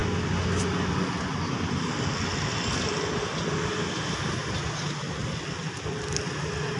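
Steady outdoor background noise, an even rushing haze with a faint low hum underneath, and a single light click about six seconds in.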